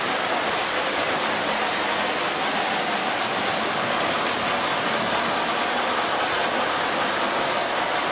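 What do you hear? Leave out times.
O gauge three-rail model trains running on metal track.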